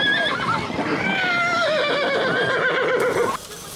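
A horse whinnying: one long call with a shaking tremolo, falling steadily in pitch, cut off abruptly about three and a half seconds in.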